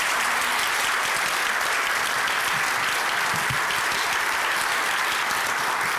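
Audience applauding: steady, dense clapping from a full house.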